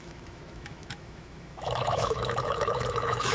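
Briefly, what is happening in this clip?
Water poured into a drinking glass.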